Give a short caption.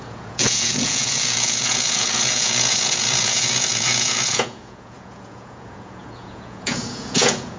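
Electric arc welding.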